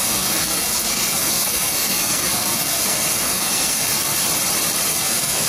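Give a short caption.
Water trickling and gurgling over stones in a small rock-lined garden stream, over a low rumble.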